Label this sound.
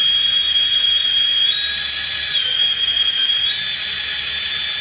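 hydraulic pump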